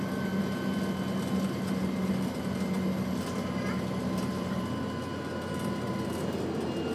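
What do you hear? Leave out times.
Volvo B7TL double-decker bus on the move, heard from the lower saloon.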